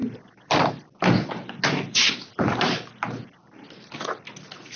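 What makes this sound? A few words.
handling knocks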